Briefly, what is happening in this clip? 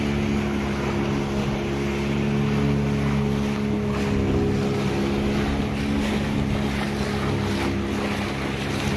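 Motorboat engine running at a steady speed, with wind on the microphone and the rush of sea water.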